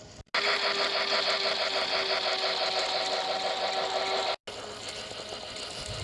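Model steam locomotive running close by on garden track: its electric motor and gears whir steadily with a fast, even clicking. The sound starts abruptly about half a second in, cuts out briefly near the middle, and carries on more quietly.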